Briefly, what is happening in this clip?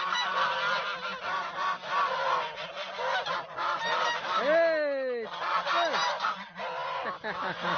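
A flock of domestic geese honking continuously, many calls overlapping.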